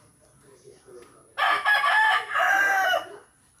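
A rooster crowing once, starting about one and a half seconds in and lasting under two seconds.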